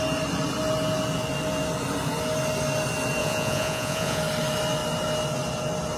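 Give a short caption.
Turbofan engines of an Embraer E175 regional jet at taxi power as it rolls past: a steady rushing hum with a high, even whine on top.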